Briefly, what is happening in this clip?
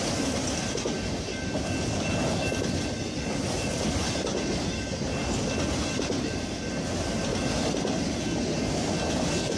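Autorack freight cars of a long freight train rolling past close by.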